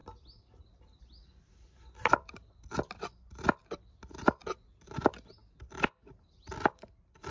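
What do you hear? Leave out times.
Kitchen knife chopping carrot on a wooden cutting board.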